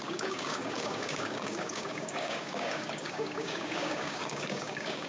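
A fillet knife working along a golden pomfret's backbone and rib bones, a rapid uneven series of small clicks and scrapes as the blade passes over the bones, over a steady background hiss.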